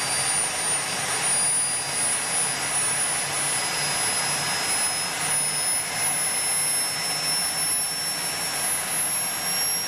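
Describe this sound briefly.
Turbine engine of a 3.4 m radio-controlled EC135 model helicopter running on the ground, a steady loud rush with a high whine.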